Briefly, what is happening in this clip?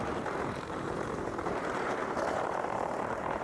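Longboard wheels rolling over brick paving.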